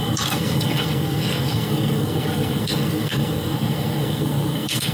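Tortilla chips being chewed and snapped: a scattering of short, crisp crunches, with a close double crunch near the end, over a steady low hum.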